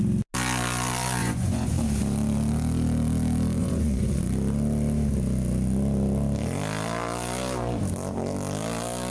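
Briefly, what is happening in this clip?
Can-Am Renegade 500 ATV's single-cylinder engine running hard through a creek, its pitch rising and falling several times as the throttle is worked, with water spraying off the tyres.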